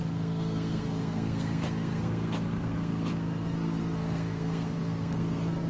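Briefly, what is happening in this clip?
Steady low hum of a running motor, holding one pitch throughout.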